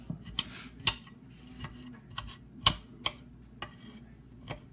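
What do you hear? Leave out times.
Kitchen knife chopping celery on a glass cutting board.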